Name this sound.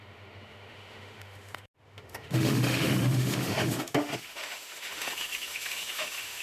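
running tap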